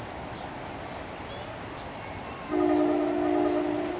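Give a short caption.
Horn of an approaching NJ Transit commuter train led by a Comet V cab car, sounding for a road crossing.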